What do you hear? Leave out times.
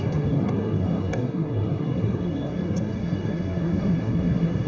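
Steady airliner cabin noise during the descent to landing: jet engine and airflow noise heard from a window seat.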